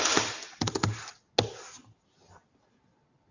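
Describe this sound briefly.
Computer mouse and keyboard clicks.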